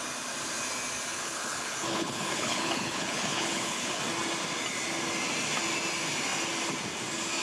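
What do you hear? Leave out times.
Drilling machine running, its twist drill cutting bolt holes into a metal valve flange and valve body: a steady machine drone with the hiss and grind of the bit in metal.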